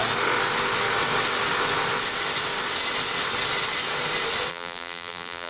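Small bench belt grinder running, with a metal bar held against the moving belt: a steady grinding hiss that turns sharper from about two and a half seconds in until near six seconds.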